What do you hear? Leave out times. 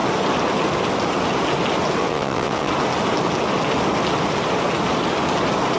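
Steady rushing-water noise, an even unbroken wash with no separate drops or changes: the background sound layer of a subliminal audio track.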